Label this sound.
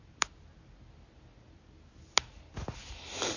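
clicks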